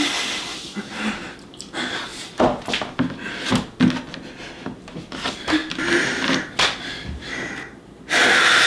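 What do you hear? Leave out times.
A man breathing heavily and unsteadily in a quiet room, with short faint whimpers between breaths and a few sharp clicks.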